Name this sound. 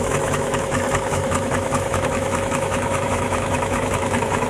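meat grinder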